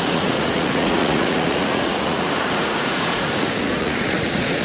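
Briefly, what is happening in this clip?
Sea surf.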